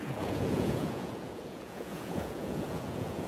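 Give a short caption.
Wind and choppy water.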